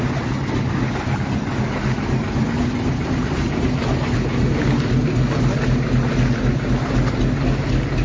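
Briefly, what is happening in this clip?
Motor vehicle engine running steadily through floodwater, with a rushing wash of water over its low hum.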